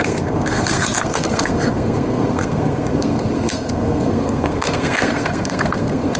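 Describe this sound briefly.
Plastic clamshell packaging of a laptop RAM module being handled and pulled open: scattered light clicks and crackles of thin plastic, irregularly spaced.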